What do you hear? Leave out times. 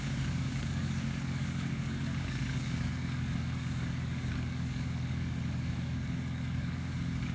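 ATV engine running steadily under load.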